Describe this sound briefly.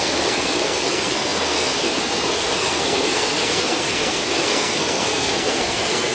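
A shallow, rocky stream rushing over and between boulders: a steady, even rush of water.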